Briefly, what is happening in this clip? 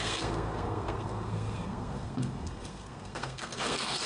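Rustling and crinkling of a box of baking wafer sheets and its wrapper being handled as the sheets are taken out. It comes in a few short bursts with quieter gaps between.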